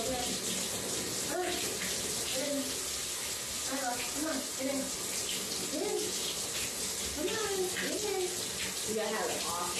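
Tap water running steadily from a bathtub faucet, filling the tub for a dog's bath, with short voice-like sounds on and off over it.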